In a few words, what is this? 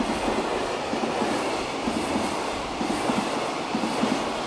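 freight train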